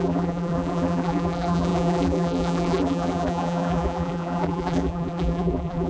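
Wind buffeting the microphone of a camera carried on a moving bicycle: a steady, loud rumbling rush.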